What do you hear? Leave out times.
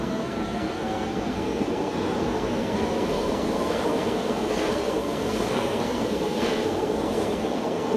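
London Underground tube train pulling out of a platform.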